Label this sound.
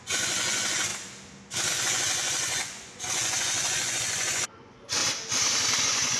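hiss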